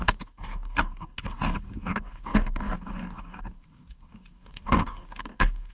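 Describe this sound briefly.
Muffled underwater knocks, clicks and scrapes picked up by a camera mounted on a speargun.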